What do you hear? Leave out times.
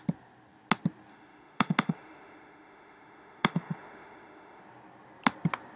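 Computer mouse button clicking: about a dozen sharp clicks at irregular intervals, many as quick double clicks of press and release, while menus and chart options are chosen.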